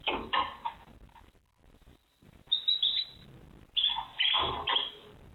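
Timbrado canaries giving short chirping calls in three brief bursts: just after the start, around two and a half seconds in, and again from about three and a half to four and a half seconds in.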